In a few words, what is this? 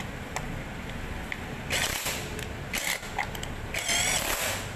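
handling noise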